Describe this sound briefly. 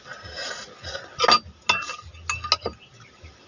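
A metal spoon clinking against dishware at a meal: a handful of sharp, ringing clinks spread out.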